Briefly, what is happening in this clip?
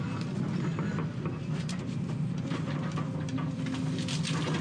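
Excavator's diesel engine running steadily, heard from inside the cab, with scattered cracks, snaps and knocks as the bucket digs out roots and tears through brush.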